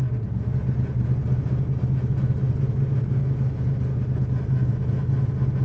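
Factory Five Racing Cobra replica's V8 engine running as a steady low drone, heard from the open cockpit while driving.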